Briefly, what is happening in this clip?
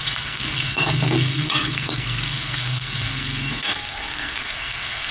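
Sliced onions, cumin and green chillies sizzling in hot mustard oil, sautéing until fragrant. A perforated steel spoon stirs them, with irregular clacks and scrapes against the metal pot.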